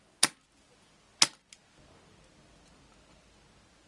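Spring-loaded desoldering pump (solder sucker) firing twice, about a second apart, with two sharp snaps as it sucks melted solder off a resistor's pads to free it from the circuit board.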